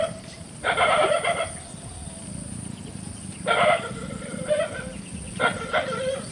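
Frogs croaking: about half a dozen short calls, each under a second, coming in irregular bunches over a steady high hiss.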